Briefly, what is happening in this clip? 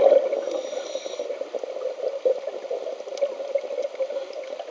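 Underwater sound heard through a camera's waterproof housing: a steady muffled crackle and fizz of water, with scattered small clicks.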